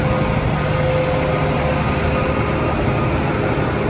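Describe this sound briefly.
2008 New Flyer D40LF city bus's diesel engine running as the bus turns and drives past, a steady low drone with a hum.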